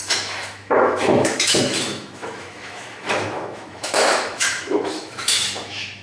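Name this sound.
television debris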